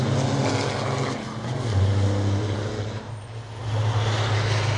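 Racing trucks' diesel engines running at speed as a pack passes on the circuit; the engine sound dips briefly about three seconds in, then rises again.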